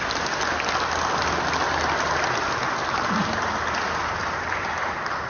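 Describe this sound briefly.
A congregation applauding.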